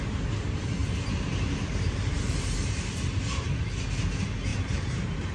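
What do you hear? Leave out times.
Freight train of autorack cars rolling past: a steady, loud rumble of wheels on the rails, with scattered clicks.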